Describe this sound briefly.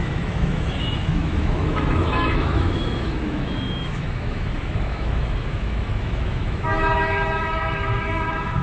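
Steady city street traffic.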